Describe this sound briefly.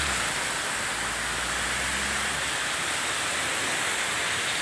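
River Calder in record flood: a steady rush of fast, turbulent floodwater pouring through standing waves.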